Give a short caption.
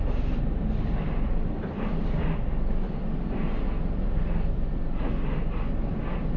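City bus running along the street, heard from inside the cab: a steady low engine and drivetrain rumble, with scattered clicks and rattles from the cabin fittings.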